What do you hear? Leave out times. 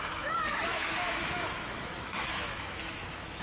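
Ice hockey skates carving and scraping across a rink.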